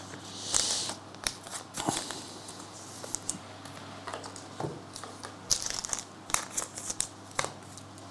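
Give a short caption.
Foil trading-card pack wrappers crinkling and cards being handled on a mat: scattered soft clicks and rustles.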